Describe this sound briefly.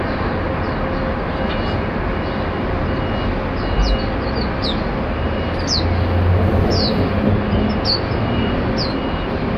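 Swinhoe's white-eyes calling: many thin, high, downward-slurred chirps scattered through, over a steady hum of city noise.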